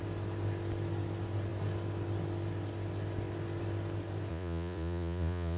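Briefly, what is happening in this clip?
Steady hum of reef aquarium pumps and a wavemaker powerhead running, over a soft even hiss.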